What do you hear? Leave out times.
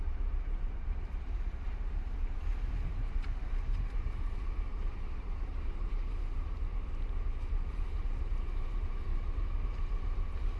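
Steady low rumble of a harbour tugboat's diesel engines as the tug pushes against a container ship's hull.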